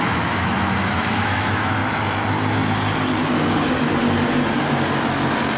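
A pack of hobby stock race cars passing close by at racing speed, their engines running hard together in a dense, steady drone.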